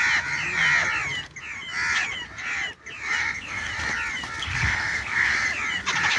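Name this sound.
babbler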